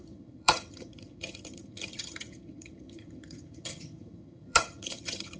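Eggs being cracked on the rim of a glass mixing bowl: a sharp tap about a second in and another near the end, with small crackles of shell between them.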